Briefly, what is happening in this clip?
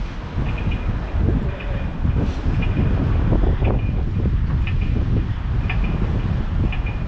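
Wind buffeting the camera's microphone: a heavy, gusting low rumble that rises and falls.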